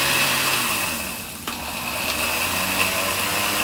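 Countertop electric blender running on a thick red onion mixture with no water added. Its motor sound sinks and quiets about one and a half seconds in, with a click, then picks up again and runs steadily.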